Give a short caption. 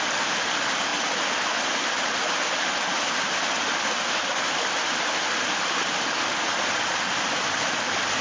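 Shallow rocky mountain stream rushing over stones and small cascades, a steady, even sound of running water.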